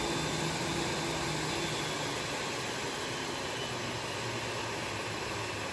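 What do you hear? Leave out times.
Steady airport ramp noise: the continuous whine and hum of jet turbines and ground service equipment around a parked airliner, with two constant low hum tones under a wide roar.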